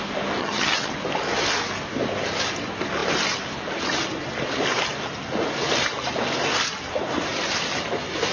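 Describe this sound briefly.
Steady outdoor noise with wind on the microphone.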